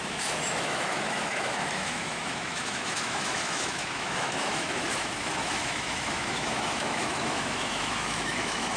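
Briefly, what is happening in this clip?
Heavy trucks crossing a railway level crossing at low speed: diesel engines running and tyres rolling over the rails, with several sharp knocks as the wheels go over the tracks.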